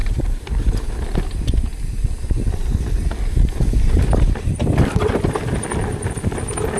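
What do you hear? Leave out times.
Mountain bike riding down a rocky trail.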